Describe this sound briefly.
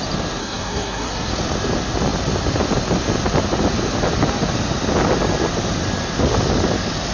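Diesel engines of heavy earthmoving machines (articulated dump trucks, wheel loaders and a bulldozer) running on sand.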